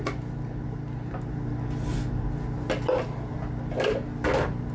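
Kitchen handling sounds of a plastic chopper container and utensils being moved and set down: a few light clicks, a sharp knock about three seconds in, then two short scraping rustles. A low steady hum runs underneath.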